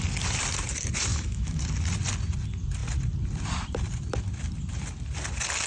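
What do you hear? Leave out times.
Dry fallen beech leaves rustling and crunching in irregular bursts as a hand rummages through the leaf litter and handles mushrooms.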